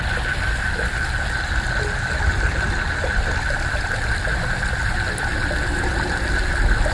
桃米紙教堂, 南投縣埔里鎮桃米里, Taiwan - Frogs and Flow sound
Frogs chirping, Flow sound, Traffic Sound